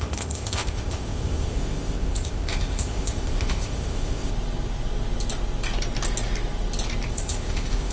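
Computer keyboard keys being pressed in short, scattered clusters of clicks. Under them runs a steady low electrical hum.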